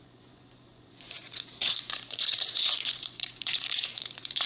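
Wrapper of a 2021 Topps Opening Day baseball card pack crinkling as hands handle it to open it. It starts about a second in and becomes loud and continuous after about two seconds.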